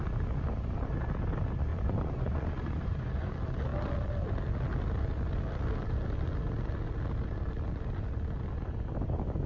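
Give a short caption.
Helicopter cabin noise in flight: the loud, steady drone of the rotor and turbine heard from inside the cabin, with a faint high steady whine over it.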